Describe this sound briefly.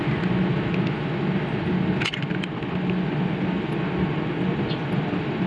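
Steady low mechanical hum.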